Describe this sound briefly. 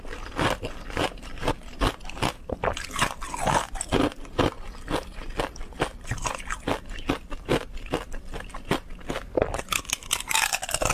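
Hard ice being bitten and chewed, close to a clip-on microphone: a dense, irregular run of sharp crunches and cracks as the ice domes break apart between the teeth.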